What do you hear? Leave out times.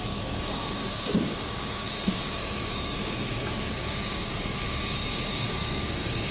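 Canadian Pacific 2317, a 4-6-2 Pacific steam locomotive, hissing steam as it draws slowly closer.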